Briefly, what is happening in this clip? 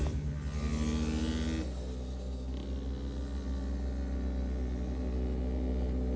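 Motorcycle engines running steadily.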